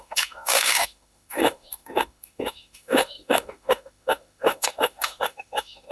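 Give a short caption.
Close-miked chewing of spiced fried eggs eaten by hand: an irregular run of short crunches and mouth clicks.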